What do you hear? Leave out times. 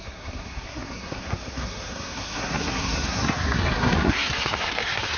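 Sport motorcycle engine running as the bike rides past, pitch rising a little as it pulls away.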